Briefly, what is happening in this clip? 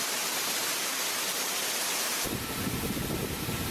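Shelled corn pouring from an overhead load-out bin into a hopper-bottom grain trailer: a continuous rushing hiss of falling kernels with a faint steady high-pitched whine running underneath.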